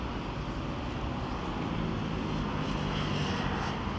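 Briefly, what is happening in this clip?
A low engine drone over steady outdoor noise.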